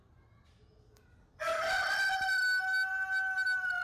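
A rooster crowing loudly: one long call that starts suddenly about one and a half seconds in and holds a steady pitch to the end.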